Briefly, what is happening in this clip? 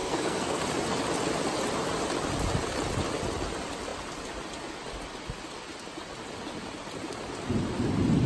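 Steady heavy rain falling.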